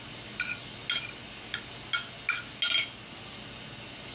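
Metal cutlery clinking against a plate, about six clinks over the first three seconds, each with a short ring.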